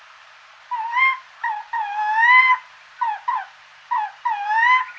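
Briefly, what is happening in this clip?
Eurasian jay calling.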